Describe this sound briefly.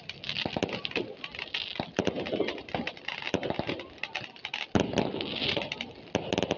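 Aerial fireworks going off in a rapid string of sharp bangs and crackles.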